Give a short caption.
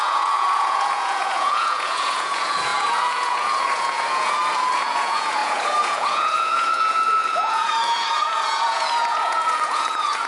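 Audience cheering and screaming, with long high-pitched shouts and whoops.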